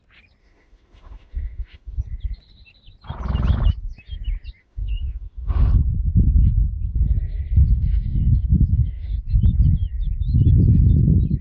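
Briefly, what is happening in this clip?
Small birds singing across an open field in short, high, repeated phrases.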